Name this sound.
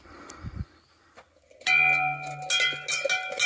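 bell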